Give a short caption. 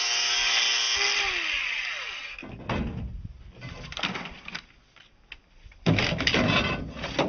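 Angle grinder running steadily on a PVC pipe.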